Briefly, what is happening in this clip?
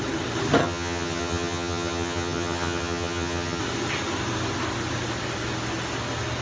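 Powered-up CNC vertical machining center humming steadily.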